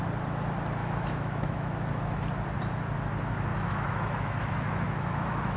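Steady outdoor background noise with a low hum, with faint scattered high ticks.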